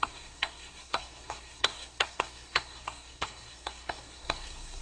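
Chalk writing on a blackboard: a run of sharp, irregular taps, about three a second, as the chalk strikes and lifts between strokes of the letters.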